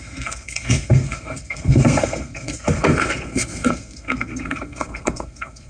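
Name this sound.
watch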